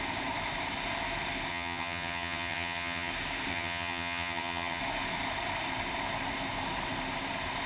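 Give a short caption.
Motorcycle riding along at a steady speed: a constant rush of wind over the microphone mixed with the engine's even drone, with no changes in pace.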